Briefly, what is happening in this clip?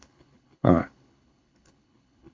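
A few faint computer clicks.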